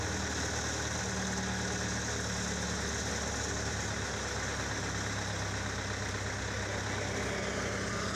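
Diesel engine of a mobile hydraulic crane running steadily at low revs while the crane holds a heavy tank suspended on its hook.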